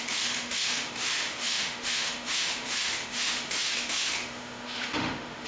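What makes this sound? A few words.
cloth wiping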